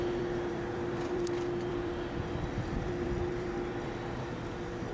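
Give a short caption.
Distant Boeing 767-300F freighter's jet engines running steadily at low power before the takeoff roll, a constant hum with a steady tone.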